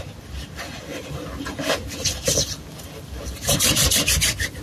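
Hands rubbing together to work in lotion: soft scattered rubbing strokes, then a louder, quick run of strokes near the end.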